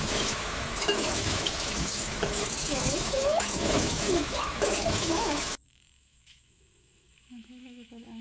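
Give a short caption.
Snails in their shells and potato chunks frying in a wok: a loud, steady sizzle with shells clinking as they are stirred.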